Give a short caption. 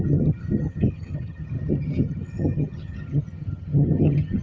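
Wind buffeting a phone's microphone on a city street, as uneven low rumbles that keep coming and going, with faint street traffic behind.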